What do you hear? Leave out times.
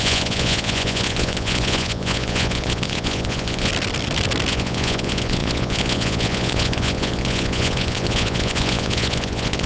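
BMW F800GS motorcycle being ridden, its parallel-twin engine running under heavy wind rush on the microphone and crackling tyre noise from the track.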